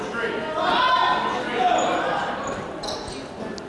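Gymnasium background during a stop in a basketball game: faint voices from players and spectators calling out, strongest in the first half.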